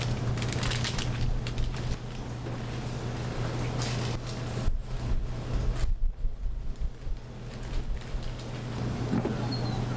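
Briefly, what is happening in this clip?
Steady low hum of kitchen equipment under repeated clinks, scrapes and knocks of metal utensils and a waffle iron being worked.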